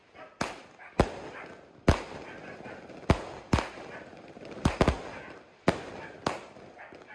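A 4-inch 25-shot firework cake firing a rapid run of sharp bangs, about two a second and some in quick pairs, with a rough hiss between the shots.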